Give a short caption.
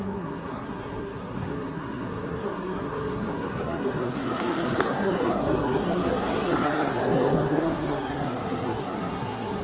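Steady hum of road traffic.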